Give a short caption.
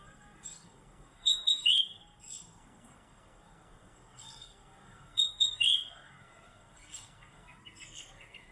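Caged kutilang emas (cucak kuning, a yellow bulbul) singing.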